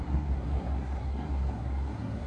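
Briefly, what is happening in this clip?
Floatplane's propeller engine on the water, a low rumble that grows steadily louder.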